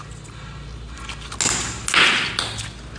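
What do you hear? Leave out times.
Hands squeezing fluffy white slime.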